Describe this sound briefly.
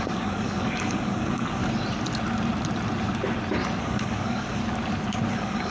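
People eating braised pork leg: scattered small clicks and mouth smacks from biting and chewing, over a steady low background hum.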